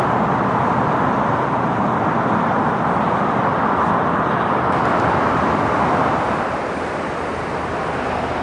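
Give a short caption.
Steady rushing of water going over Willamette Falls, with a faint low hum underneath.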